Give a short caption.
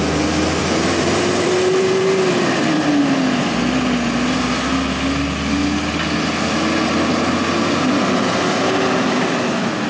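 Road traffic: buses and cars passing, with an engine hum that rises and falls in pitch.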